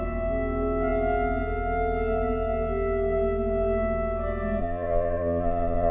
Höchst, Frankfurt, Germany - organ practice
organ practice for concert on the following Sunday, after the opening of EAST meets WEST